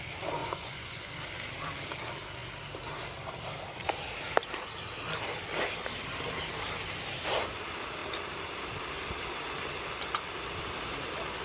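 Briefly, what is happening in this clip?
Chicken pieces coated in curry paste sizzling in an aluminium pot as a wooden spoon stirs them, with a few sharp knocks of the spoon against the pot. A steady low rumble runs underneath.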